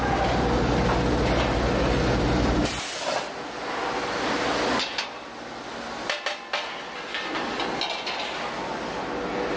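A workshop machine runs with a dense low hum and cuts off suddenly about two and a half seconds in. It is followed by scattered sharp metallic taps and clinks.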